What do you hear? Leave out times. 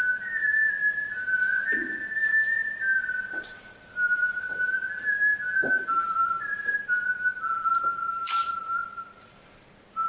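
A person whistling a slow tune, one clear line of held notes that steps gradually lower in pitch.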